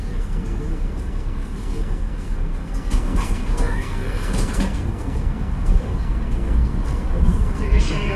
Suvorovs'kyi district, Odessa, Odessa Oblast, Ukraine - Tram ride through industrial zone
16 August 2016